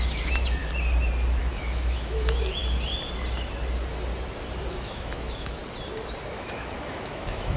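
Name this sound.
songbird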